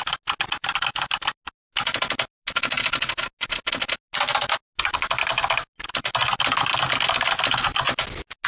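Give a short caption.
Fast typing on mechanical keyboards heard through a headset microphone: a Razer Huntsman Tournament Edition with red optical linear switches first.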